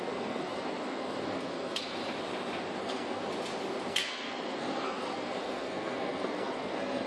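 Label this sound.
casting machinery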